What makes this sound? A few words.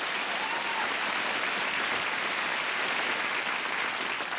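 applause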